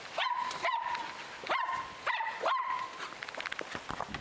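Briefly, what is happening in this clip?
Small terrier barking in short, sharp, high barks, about six in all: five fairly close together.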